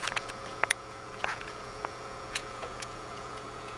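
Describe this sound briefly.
Steady electrical hum and hiss of room tone.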